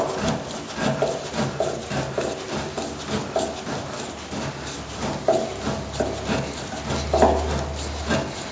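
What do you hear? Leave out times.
Screwdriver turning stiff, rusted bolts at the base of an old arc welder's steel case: faint, irregular scraping and small metal ticks, ending on a sharper knock.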